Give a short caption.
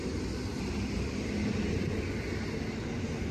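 Electric multiple unit train rumbling along the platform with a faint whine.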